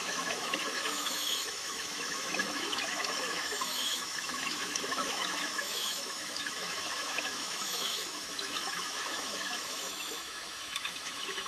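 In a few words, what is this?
scuba bubbles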